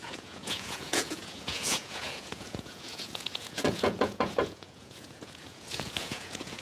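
Footsteps on a dirt lane, then a quick run of about six knocks on a wooden door about four seconds in.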